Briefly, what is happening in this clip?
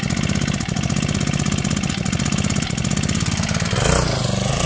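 Single-cylinder four-stroke GX35-type brush cutter engine pull-started: two short bursts from the starter pulls.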